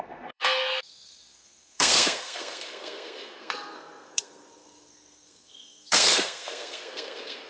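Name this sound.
rifle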